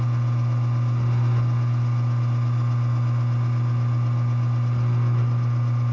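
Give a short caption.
Rocket R60V espresso machine's pump humming steadily while an espresso shot is extracted at the nine-bar stage of a pressure-profiled shot.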